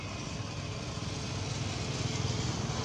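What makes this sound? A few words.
traffic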